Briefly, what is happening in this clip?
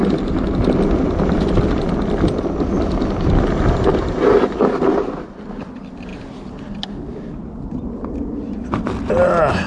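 Wind rush on the microphone and rumble from an electric fat-tire bike riding a dirt trail.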